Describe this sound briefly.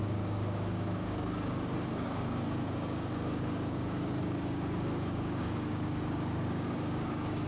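Esteban 9-in-1 multi-purpose chopper-shredder running steadily while shredding green plant material, a loud, continuous mechanical hum with a low drone.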